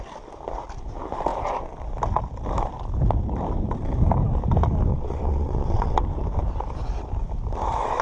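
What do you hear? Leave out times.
Ice skate blades scraping and carving on outdoor rink ice, with the sharp clacks of hockey sticks on a puck scattered throughout. A heavy low rumble of moving air on the microphone runs under it.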